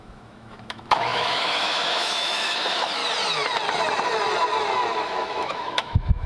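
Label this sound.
mitre saw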